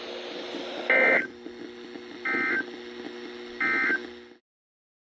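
Three short, screeching data bursts of a NOAA Weather Radio SAME end-of-message code, about a second apart, played through a weather radio's speaker. They mark the end of the required weekly test broadcast. A low steady buzz runs under them, and the sound cuts off suddenly about four and a half seconds in.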